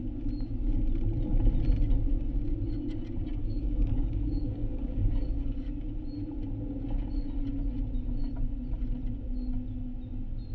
Utena, Lithuania, elctricity pole
contact microphones on metallic elements of abandoned electricity pole
Utenos apskritis, Lietuva, 24 June, ~18:00